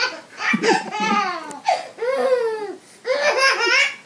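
A baby squealing and laughing in excited bursts, about four of them, each a high call that rises and falls in pitch.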